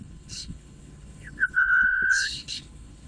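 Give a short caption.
Young male common iora (sirtu) singing clear whistled notes, some held level and some sliding up or down.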